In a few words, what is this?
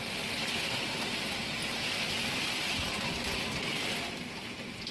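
wind and rain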